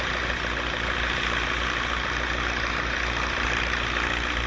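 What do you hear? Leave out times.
Fiat 615 DT tractor's diesel engine running steadily under load while pulling a three-furrow plough.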